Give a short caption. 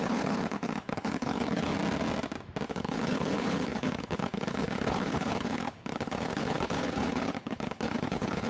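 Daytime fireworks barrage: shells bursting in very quick succession.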